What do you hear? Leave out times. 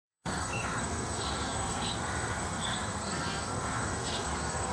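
Birds chirping in short, quick calls over a steady low rumble of outdoor ambience, with a thin steady high tone.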